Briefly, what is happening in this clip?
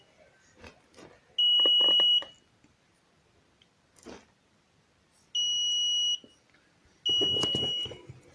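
Buzzer of a homemade PDK4 gold locator beeping in a steady high tone.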